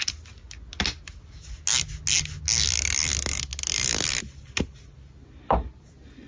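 Round-headed Gedore 1/4-inch ratchet being worked by hand: a few sharp clicks, two short bursts of pawl clicking, then a fast continuous run of clicks lasting about a second and a half. A single hard knock near the end.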